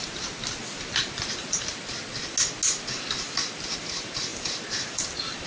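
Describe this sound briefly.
Irregular small metallic clicks and taps as a hex driver and the engine's mounting screws work against a nitro RC buggy's engine mount and chassis.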